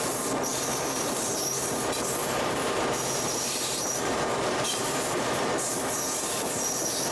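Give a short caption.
Train running along the track, with high-pitched squealing from the wheels over the rails.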